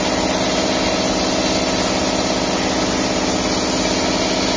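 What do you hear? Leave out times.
A 150 W CO2 laser cutting machine running as it cuts a wooden sheet: a steady hiss of air with a mechanical hum of steady tones under it.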